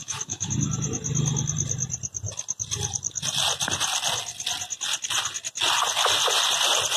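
A domestic cat growls low for a second or so near the start. Then, from about three and a half seconds in, a crumpled foil-plastic food wrapper crinkles and crackles as a cat pushes its head into it and eats.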